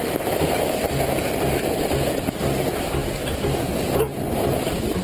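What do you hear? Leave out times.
Sled sliding downhill over packed snow, a steady rumbling scrape picked up through the sled-mounted camera.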